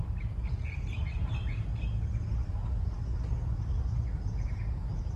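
Garden ambience: birds giving short chirps, mostly in the first half, over a steady high insect trill and a low rumble underneath.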